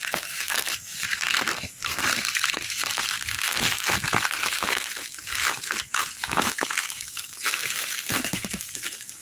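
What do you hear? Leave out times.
Toy rail set's packaging crinkling and rustling as it is unboxed by hand, with many small clicks and taps.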